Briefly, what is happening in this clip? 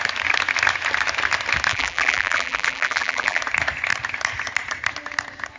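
Large audience applauding.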